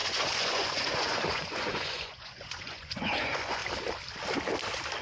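A dog wading through shallow water in a reed-lined ditch: splashing and sloshing mixed with the rustle of reeds and grass, with a brief lull about two and a half seconds in.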